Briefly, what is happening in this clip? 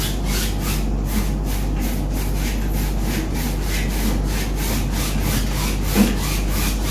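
Paintbrush scrubbing paint onto a large stretched canvas: a steady run of quick rubbing strokes, over a low steady hum.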